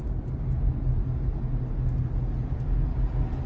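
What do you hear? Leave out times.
Steady low rumble of a vehicle on the move, heard from inside the cabin: engine and road noise.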